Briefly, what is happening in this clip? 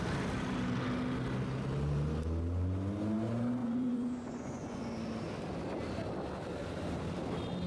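Nissan GT-R R35's twin-turbo V6 running loud through a Kline Inconel exhaust in traffic. Its revs step up and down.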